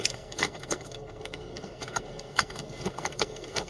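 A run of irregular light clicks and taps, a few a second, with no steady rhythm.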